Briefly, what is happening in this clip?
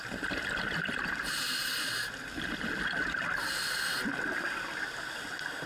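Scuba regulator breathing heard underwater.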